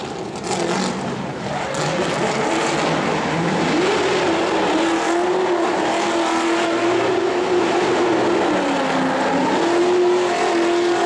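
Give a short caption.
Drift cars' engines revved hard and held high while the cars slide sideways, with tyres screeching and smoking.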